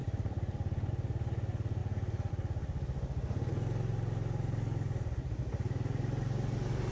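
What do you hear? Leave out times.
Small engine of a Honda motor scooter running while it is ridden, its note shifting a few times as it slows and picks up speed.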